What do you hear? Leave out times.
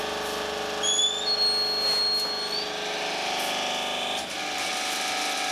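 Hydraulic brick press forming refractory fire bricks.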